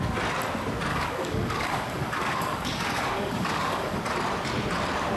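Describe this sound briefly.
Horse's hooves on the sand footing of an indoor riding arena at the canter.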